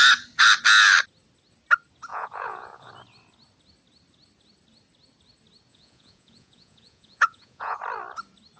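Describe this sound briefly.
Lure recording of male and female Chinese francolins calling. Bouts of high, rapid harsh notes alternate with shorter, lower-pitched calls.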